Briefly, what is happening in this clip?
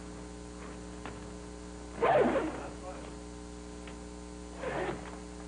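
Steady electrical mains hum, with two brief louder, indistinct sounds.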